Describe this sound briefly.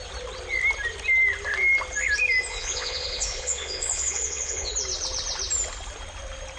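Birds singing.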